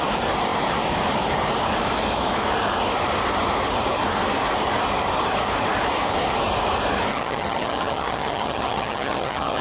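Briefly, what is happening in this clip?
Rain falling steadily, an even, unbroken rush.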